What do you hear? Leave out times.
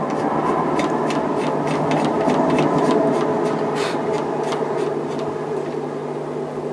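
Hands working on a motorcycle carburettor and its fuel line.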